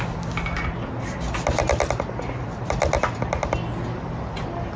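A marker tapped rapidly on paper over a wooden table: two quick runs of light taps, five or six each, about two seconds in and again a second later.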